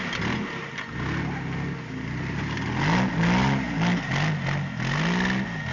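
Off-road jeep's engine revving up and down again and again under load as it crawls over rocks.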